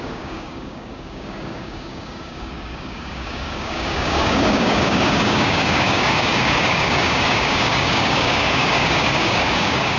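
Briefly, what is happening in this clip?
Shinkansen bullet trains passing through a station at speed.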